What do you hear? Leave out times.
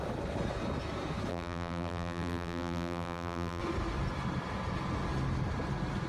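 Engine of a military vehicle running steadily as it drives across rough grass, heard from on board, with rumbling, rattling and wind on the microphone.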